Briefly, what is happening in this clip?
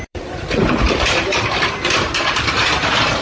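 Rustling and clattering handling noise.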